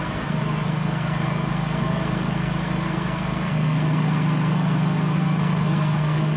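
Steady low background hum with no other events; about three and a half seconds in it shifts slightly higher and gets a little louder.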